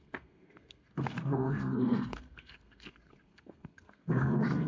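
A cat growling twice while chewing a piece of crunchy green vegetable, with sharp crunching clicks from its bites in between.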